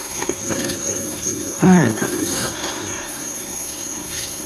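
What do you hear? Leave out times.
A steady, high-pitched chorus of night insects chirping without a break.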